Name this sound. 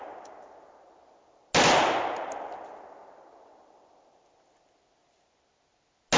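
rifle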